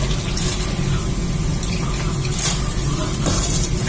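Grated raw potato being squeezed by hand in a stainless steel bowl to press out its starchy liquid, heard faintly over a low steady hum, with a couple of soft clicks. The whole is close to near silence.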